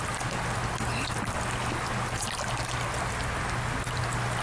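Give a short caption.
Gentle river water trickling and splashing around a kayak and a person wading beside it.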